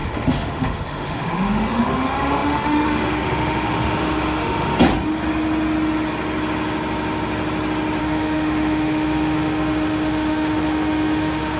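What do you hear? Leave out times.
Mack LR rear-loader garbage truck running at idle.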